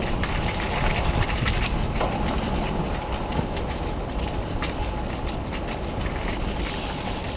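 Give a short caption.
Bicycle towing a trailer rolling along a street: a steady rolling rumble full of small rattles and clicks.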